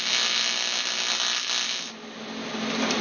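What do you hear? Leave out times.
AC TIG welding arc on 1/8 in aluminium from an AHP AlphaTIG 200X, buzzing and hissing steadily.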